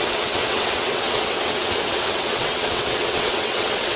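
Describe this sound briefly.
Mountain creek whitewater rushing through a narrow rock channel: a loud, steady rush of water with no let-up.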